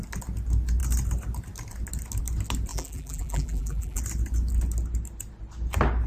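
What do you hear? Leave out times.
Typing on a computer keyboard.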